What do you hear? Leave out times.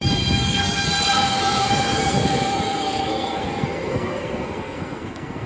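BSVG GT6S low-floor tram passing close by and pulling away.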